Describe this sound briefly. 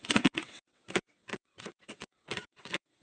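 Handling of a clear plastic storage bin, packs of baby wipes and foil sachets: a quick run of sharp clicks and taps on plastic, with stretches of crinkling, rustling packaging.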